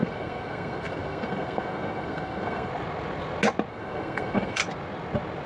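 Kitchen scissors snipping the claws off raw chicken feet: a handful of short, sharp snaps, the loudest about three and a half seconds in, over a steady background hiss.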